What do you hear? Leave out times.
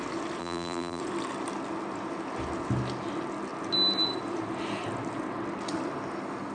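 Chicken broth pouring into a frying pan of fried onions and bubbling in the hot pan, a steady trickling sound.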